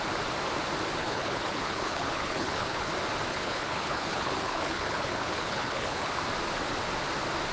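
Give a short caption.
Stream water babbling over rocks: a steady, even rush of flowing water with no breaks.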